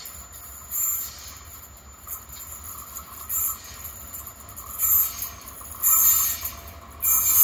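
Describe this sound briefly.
Freight train of car-carrier wagons hauled by a diesel locomotive rounding a curve.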